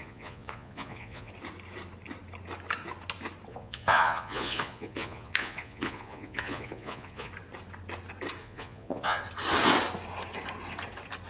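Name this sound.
noodle slurping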